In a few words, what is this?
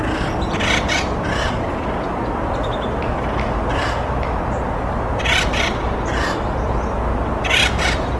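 woodpecker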